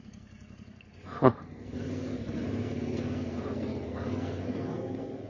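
Yamaha Ténéré 700's parallel-twin engine pulling away at low revs. It comes in about one and a half seconds in, runs steadily, and eases off near the end.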